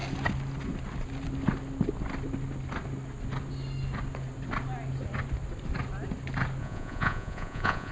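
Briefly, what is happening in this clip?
Horse hooves striking the arena's sand footing as horses move past at a trot or canter, in an uneven run of dull beats, over a steady low hum.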